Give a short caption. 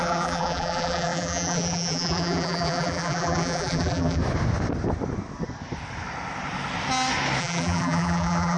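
Heavy trucks' diesel engines running as a convoy pulls off, with long horn toots. The recording is poor and harsh.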